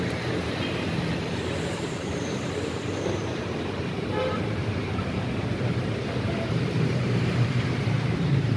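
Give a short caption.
Steady road traffic noise.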